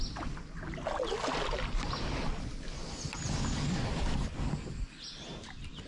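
Water noise and handling sounds around a fishing kayak on a river, with a few sharp knocks, louder for the first five seconds and then quieter.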